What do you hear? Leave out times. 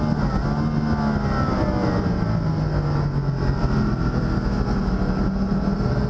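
Racing motorcycle engine heard from a camera mounted on the bike, over steady wind rush.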